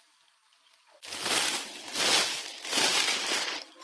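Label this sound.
plastic sack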